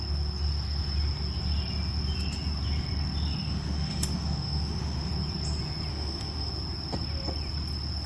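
Steady insect chorus, crickets or similar, holding one high unbroken tone over a low steady rumble, with a single sharp click about four seconds in.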